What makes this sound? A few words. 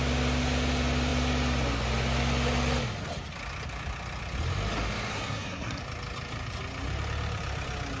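backhoe loader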